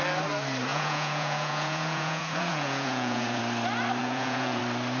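Suzuki Samurai's engine running hard under load as the 4x4 churns through deep mud, the revs held steady with brief dips about a second in and again about two and a half seconds in.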